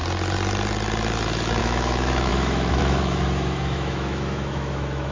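A motor running steadily and loudly: a low, even hum with a higher whine whose pitch slowly wavers.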